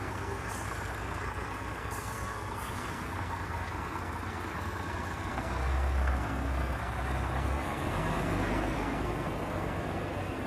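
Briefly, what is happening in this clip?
Heavy diesel engine of a Volvo tractor unit running as the truck and its tipper trailer move off slowly.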